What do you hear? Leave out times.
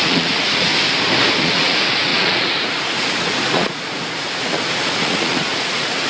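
Tropical-storm wind and heavy rain: a loud, steady rushing noise, with wind buffeting the microphone.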